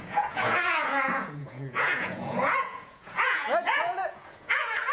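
Yelping, whining cries from a fight between dogs and a jackal, in about four bouts of rising-and-falling yelps.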